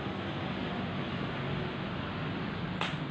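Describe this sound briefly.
Gas cutting torch hissing steadily as it cuts rusted sheet steel on a Jeep body tub.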